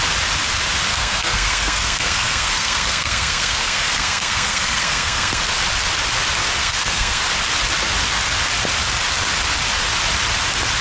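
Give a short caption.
Steady summer rain falling on meadow grass and leaves: an even, continuous hiss with a few sharp ticks of single drops landing close by.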